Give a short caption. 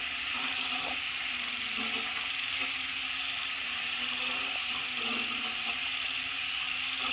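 Forest ambience: a steady high insect drone.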